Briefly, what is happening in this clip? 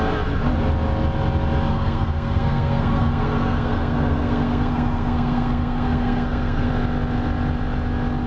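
Porsche 993 Carrera 2's air-cooled flat-six accelerating, heard from inside the cabin. Its pitch climbs steadily.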